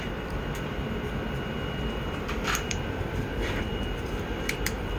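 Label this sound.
handling noise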